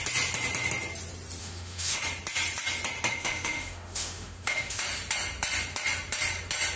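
Repeated metal-on-metal taps and clinks of a hand hammer striking a steel square-tube bed frame, several knocks a second with short pauses.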